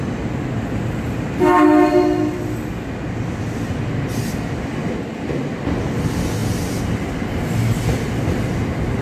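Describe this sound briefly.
KRL commuter electric trains at a station platform.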